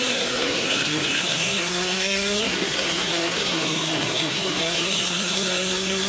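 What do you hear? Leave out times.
Rotax DD2 kart's 125cc two-stroke single-cylinder engine at racing speed, its pitch climbing under acceleration and dropping off for the corners, again and again.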